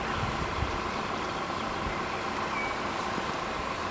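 Level-crossing warning bells ringing steadily, an even tone near 1 kHz.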